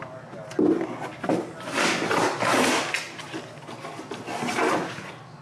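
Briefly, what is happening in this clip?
Shrink-wrapped cardboard card boxes being handled and stacked.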